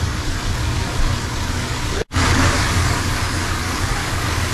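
Diced tomatoes and onions sizzling and simmering in a stainless steel skillet, over a steady low hum. The sound cuts out abruptly for a moment about two seconds in, and the sizzle is brighter afterwards.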